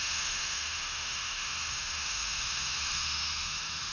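Steady hiss of steam from running steam traction engines, with a low rumble underneath.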